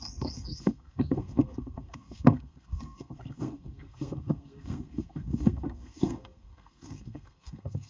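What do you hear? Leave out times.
Desi cows licking lumps of pink rock salt: rapid, irregular rasping and slurping tongue strokes.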